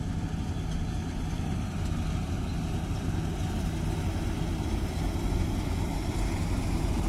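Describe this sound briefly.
Balkar combine harvester running at full work while cutting wheat: a steady engine and threshing-machinery hum.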